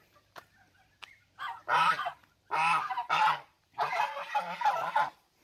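Young domestic geese honking loudly in repeated harsh bouts, starting about one and a half seconds in.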